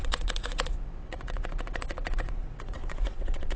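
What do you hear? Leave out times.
Typing on a Norbauer Norbatouch keyboard, its lubed Topre switches fitted with silencing rings under MT3 keycaps.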